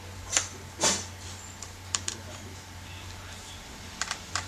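Scattered small clicks and taps of a precision screwdriver working on an open laptop's screws and parts, the loudest about a second in, over a steady low hum.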